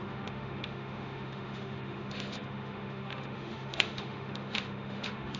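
Fingers picking at and crinkling a thin plastic pouch to open it, with scattered sharp crackles, the loudest about three and a half seconds in. A steady low hum runs underneath.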